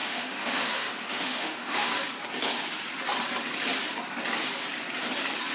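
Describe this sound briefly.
Several Hot Wheels Sizzlers, small battery-powered electric toy cars, running laps around a plastic oval track: a steady whirring hiss from their motors and wheels, broken by frequent clicks and rattles.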